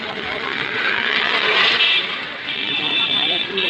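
Street traffic with a vehicle passing close by, then a high-pitched vehicle horn honking: a short toot about two seconds in, a longer blast, and another near the end. Voices murmur underneath.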